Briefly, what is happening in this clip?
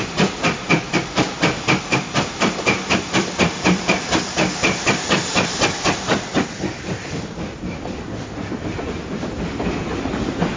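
GWR Modified Hall class 4-6-0 No. 6989 Wightwick Hall working hard with a train.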